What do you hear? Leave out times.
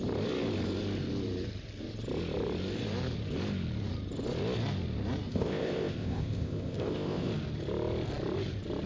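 Dirt bike engine revving under load as the bike pushes through a river crossing, with water churning around the front wheel.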